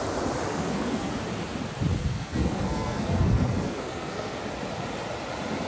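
Ocean surf breaking and washing up a sandy beach, with wind buffeting the microphone in low rumbling gusts, strongest about two and a half to three and a half seconds in.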